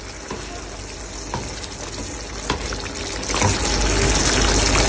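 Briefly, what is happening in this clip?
Meatball and potato stew simmering in a pan, stirred with a spatula that knocks the pan a few times.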